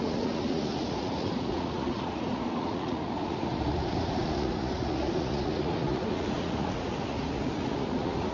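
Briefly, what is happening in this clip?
Hurricane-force storm wind blowing hard and without a break.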